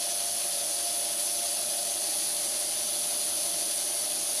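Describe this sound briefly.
Myford ML7 lathe starting up and running, turning a diamond cup wheel that grinds the point of a small drill held in a collet against its face. The pitch rises as the spindle spins up.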